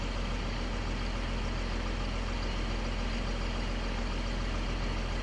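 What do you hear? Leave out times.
Caterpillar D6D bulldozer's six-cylinder diesel engine idling steadily, with a constant low rumble and no change in speed.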